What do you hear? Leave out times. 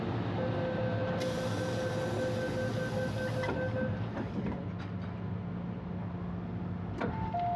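Metro-Cammell M-Train electric multiple unit running past a platform at close range: a steady rumble of wheels on rail.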